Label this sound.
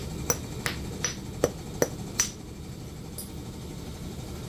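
flintknapping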